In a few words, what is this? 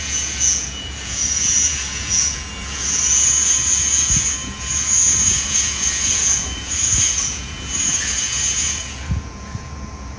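hiss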